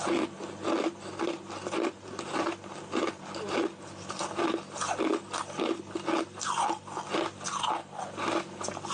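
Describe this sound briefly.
Person biting and chewing frozen flavoured crushed ice close to the microphone.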